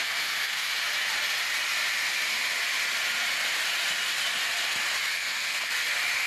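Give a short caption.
Trix Express model trains running on the layout's track: a steady whirring, rolling noise that stays even throughout, with no separate rail clicks standing out.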